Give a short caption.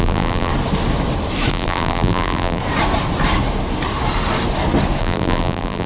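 Hand sanding of a wooden kitchen-counter panel: sandpaper rubbing over the surface in quick back-and-forth strokes, in spells with short pauses.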